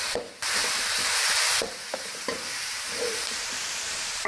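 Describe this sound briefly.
Sliced onions sizzling in a hot, seasoned iron wok, stirred with a metal wok spatula that clicks and scrapes against the pan.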